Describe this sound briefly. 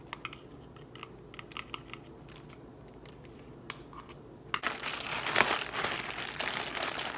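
Plastic zip-top bag crinkling as it is handled while sauce is spooned into it from a plastic bowl, with small scrapes and clicks of the spoon.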